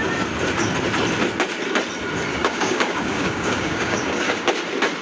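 Bangladesh Railway passenger coaches rolling past close by onto an open-deck railway bridge: a steady rumble of wheels on rail with irregular sharp clicks and clatter from the wheels striking rail joints.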